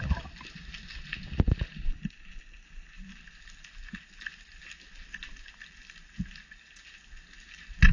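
Underwater background recorded on a diver's camera: a steady fine crackle, with a few dull low knocks from handling the gear, the loudest one near the end.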